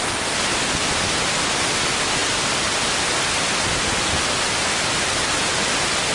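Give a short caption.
Steady static hiss from an analog FPV video receiver's audio channel, carrying no sound from the aircraft.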